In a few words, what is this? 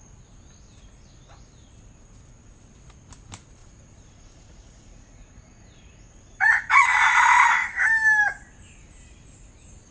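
rooster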